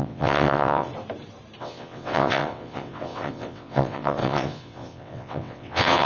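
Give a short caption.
Foosball table in play: the ball is struck by the plastic figures and knocks against the table walls, and the rods clack. The knocks and clatters come at irregular intervals, some in quick runs.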